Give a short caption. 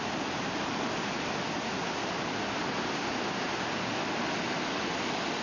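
Heavy Atlantic surf breaking and churning over black volcanic rocks.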